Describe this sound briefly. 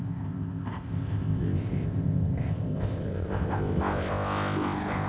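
Honda CRF450RX dirt bike's single-cylinder four-stroke engine revving hard and easing off as it rides the jumps, its pitch climbing and dropping several times.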